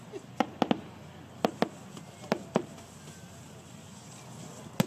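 Sharp cracks of ten-inch aerial firework shells bursting, several coming in close pairs over the first three seconds, then one louder crack near the end.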